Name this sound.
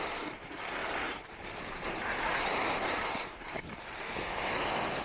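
skis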